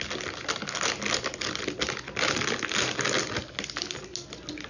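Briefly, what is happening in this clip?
A Lay's India's Magic Masala chip bag crinkling as it is handled, pulled open and rummaged through by hand: dense, irregular crackling with a few sharper crackles.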